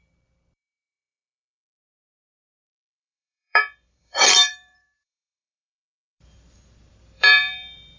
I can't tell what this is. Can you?
Sound effects > Objects / House appliances
custom ufotable inspired excalibur or demon slayer sword slide ring 08272025
a heavy long sword slide with ringout inspired fate/stay night and demon slayer. I use a crowbar sliding on a big crowbar and a brass metal pipe stick slide against a metal crowbar.
fight, weapon, blade, unsheath, duel, big, metallic, longsword, heavy, scrape, slide, anime, battle, staynight, fate, yasomasa, slayer, crowbar, fighting, combat, excalibur, sword, melee, unsheathed, medieval, metal, koyama, draw, attack, demon